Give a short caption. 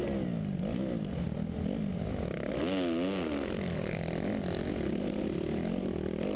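Motocross dirt bike engine heard close up from a helmet camera, revving hard and repeatedly, the pitch climbing and dropping in quick swings as the throttle is worked on and off.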